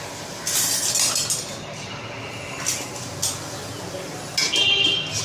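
Metal spatula scraping and clinking against an aluminium handi while whole spices are stirred in hot mustard oil. There are scrapes about a second in, a couple of light clinks, and a louder ringing clang near the end.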